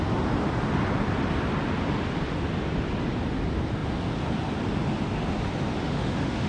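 Rough surf breaking and washing up a sandy beach, a steady rushing roar of waves, with wind gusting on the microphone.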